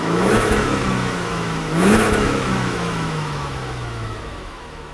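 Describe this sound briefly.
Mercedes-Benz M112 V6 engine heard at the exhaust tailpipe, revved in about seven throttle blips. Each one rises quickly and falls slowly back; the first four come close together, the later ones are more spaced out, and the last is gentler.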